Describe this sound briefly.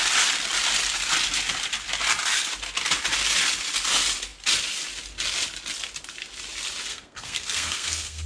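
A spatula scrapes and taps against a stainless-steel mixing bowl in a series of sharp clicks.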